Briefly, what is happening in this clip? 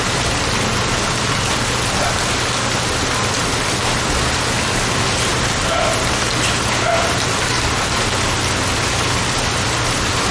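Steady rain falling into shallow water over a pebbly bed: a dense patter of drops on the water surface, with a few louder splashes.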